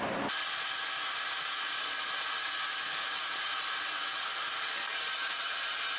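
An electric fan or blower running steadily, a high even hiss with a faint whir in it that cuts in abruptly about half a second in. One small click partway through.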